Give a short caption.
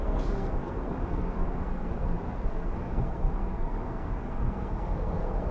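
Steady low rumble of a 2016 Cadillac CT6's engine and tyres, heard from inside the cabin while cruising.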